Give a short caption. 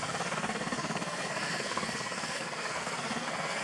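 UH-60JA Black Hawk helicopter running on the ground with its rotors turning: a rapid, even chop of the main rotor blades over the twin turbine engines and a steady high whine.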